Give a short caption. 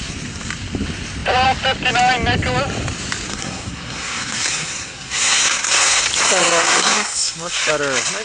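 Ski edges scraping across packed snow in repeated hissing sweeps as slalom racers turn past the gates, with wind rumbling on the microphone. Voices speak at times.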